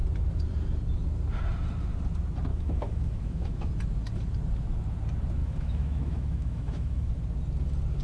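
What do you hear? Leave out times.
Steady low rumble of a light aircraft engine idling, with a few sharp clicks and knocks from the tow rope being handled and hooked to the glider's nose release.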